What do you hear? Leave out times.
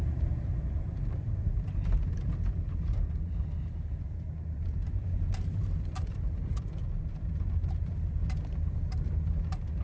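Car's engine and tyre noise heard from inside the cabin while driving slowly, a steady low rumble.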